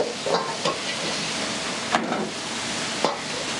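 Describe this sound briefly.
Food sizzling in a hot wok as it is stir-fried, with the metal ladle scraping and clanking against the wok in quick, irregular strikes.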